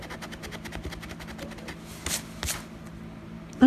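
A gold coin scratching the coating off a paper scratch-off lottery ticket: a quick run of short scrapes, then two louder strokes a little after halfway. A woman's voice starts just before the end.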